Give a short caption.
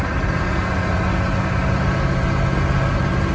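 Monster truck's engine running steadily under way, heard from on board.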